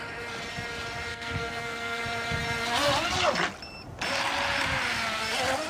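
Steady high whine of a Double Horse DH7010 RC boat's brushed electric motor, growing louder as the boat speeds close by. About three seconds in it wavers amid splashing, cuts out for about half a second, then starts again.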